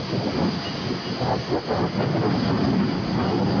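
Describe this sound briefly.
Wind buffeting the camera's microphone: an irregular, gusting rumble.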